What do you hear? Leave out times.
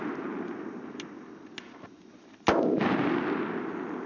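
Homemade flash-powder firecrackers going off.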